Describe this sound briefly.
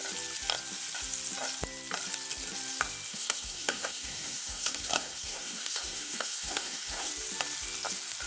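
Chopped onions sizzling in hot oil in a frying pan while a spatula stirs them, scraping and clicking against the pan over a steady frying hiss.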